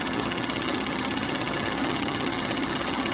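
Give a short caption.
Steady mechanical whir and hum that never changes, typical of an 8mm film projector running while silent home-movie film is transferred.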